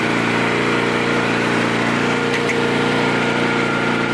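Honda EM2500X portable generator's engine running steadily, on fresh gas, in its first run after nearly two years sitting unused.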